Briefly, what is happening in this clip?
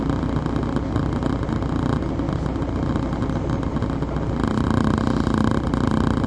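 Detroit Diesel Series 60 diesel engine of a 2002 MCI D4000 coach running while the bus is under way, heard from inside the bus.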